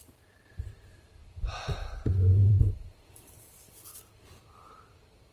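Rustling and bumping handling noises: a knock about half a second in, a burst of rustling near two seconds, then a short, loud low rumble lasting under a second, and faint rustles after.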